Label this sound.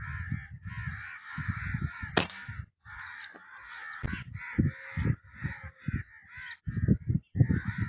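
air rifle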